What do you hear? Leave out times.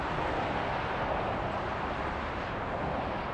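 Traffic passing through a city intersection: vehicles going by one after another.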